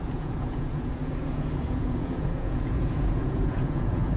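Car engine and tyre noise heard from inside the moving car: a steady low rumble that slowly grows a little louder.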